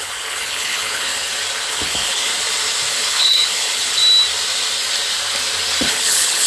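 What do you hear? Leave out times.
Mutton pieces frying in oil in an electric pressure cooker's pot: a steady sizzling hiss as the meat browns.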